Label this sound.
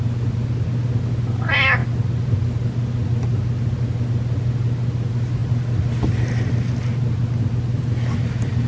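cat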